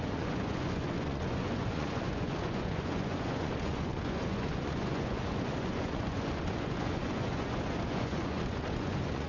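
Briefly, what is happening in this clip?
Steady rush of wind over the microphone mixed with the drone of a radio-controlled plane's electric motor and propeller at high speed, recorded onboard, with a faint steady tone under the noise.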